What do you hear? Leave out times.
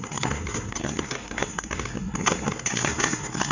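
Clear plastic packaging crinkling and crackling as it is torn open by hand, in quick irregular bursts.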